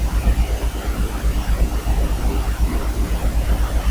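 Steady low rumble with a faint hiss underneath: the recording's background noise, with no distinct event.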